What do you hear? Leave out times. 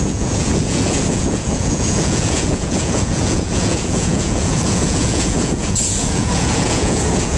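A New York City subway 7 train of R62A cars rolling past along the platform: a steady rumble of steel wheels on rail.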